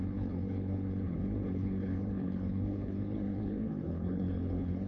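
Honda CRF250R's single-cylinder four-stroke engine running under throttle, heard from on the bike, its pitch dipping briefly and picking up again three times.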